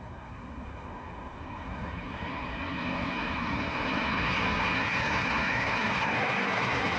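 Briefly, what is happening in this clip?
Class 156 Super Sprinter two-car diesel multiple unit approaching and passing.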